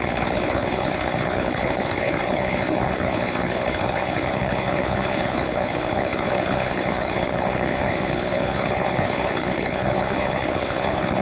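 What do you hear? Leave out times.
Echo CS-2511TES top-handle chainsaw's small two-stroke engine running steadily at about 3,700 to 3,900 rpm, the revs creeping up slightly as the carburettor mixture screw is turned toward its leanest setting.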